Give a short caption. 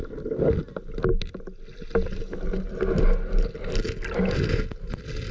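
Muffled underwater sound of shallow lake water surging back and forth over a pebble bed, with gurgling swells and scattered short clicks.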